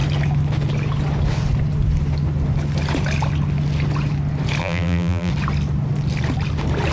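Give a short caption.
Paddle strokes in calm, still water.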